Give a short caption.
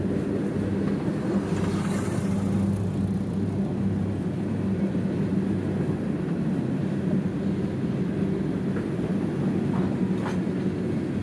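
Freight cars of a CSX train, mostly tank cars with some flatcars, rolling steadily past on the rails with a continuous rumble.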